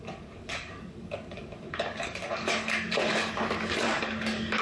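Small hard objects clicking and clattering as they are handled, a string of short knocks that grows busier about halfway through, over a faint steady hum.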